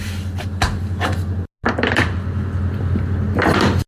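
Food-prep handling sounds: short taps and rustles of a gloved hand pressing çiğ köfte paste onto a paper-lined flatbread, then a squeeze bottle spurting sauce over it. The squirt is the loudest part, near the end, and two brief gaps break the sound.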